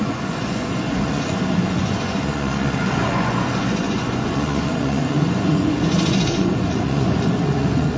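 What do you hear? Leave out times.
City route bus driving along, heard from inside the bus.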